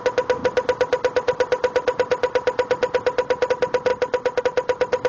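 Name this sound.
crossing signal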